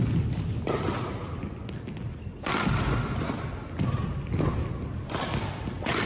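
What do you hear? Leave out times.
Badminton rally.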